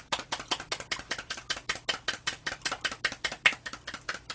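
Two people clapping their hands in a quick, steady rhythm, about seven claps a second.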